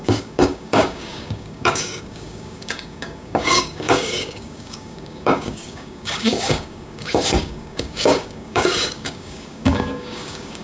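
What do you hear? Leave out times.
Chef's knife cutting through raw pumpkin and knocking on a bamboo cutting board in irregular strikes.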